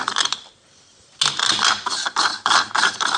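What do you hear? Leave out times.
Plastic coolant expansion tank cap on a BMW B58, sealed by O-rings in its filler neck, being twisted back and forth by hand.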